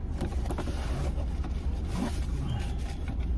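Steady low rumble of a car's engine idling, heard from inside the cabin, with faint rustling of a cardboard box and plastic wrapping being handled.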